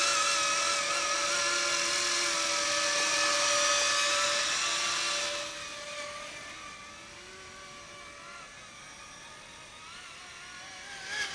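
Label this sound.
RC helicopter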